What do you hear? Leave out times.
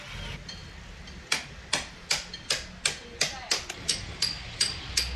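Hammer striking a flat blade driven into the seam between a lead-acid battery's plastic lid and case: a few light taps, a pause.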